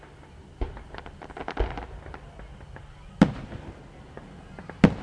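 Aerial firework shells bursting: four sharp bangs, the loudest about three and a half seconds in, with a quick run of crackling between the first two.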